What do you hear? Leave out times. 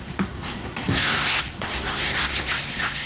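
Hands rounding pieces of yeast dough against a floured countertop.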